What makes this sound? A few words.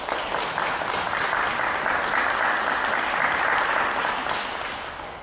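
audience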